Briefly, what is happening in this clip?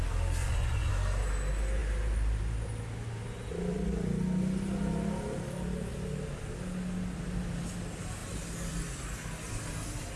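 Traffic passing on a wet city street.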